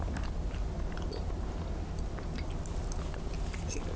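Close-miked chewing of a spoonful of rice and stewed vegetables, heard as scattered soft clicks and smacks of the mouth.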